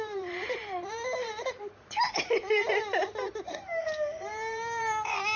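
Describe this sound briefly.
A baby's drawn-out, high-pitched vocalizing.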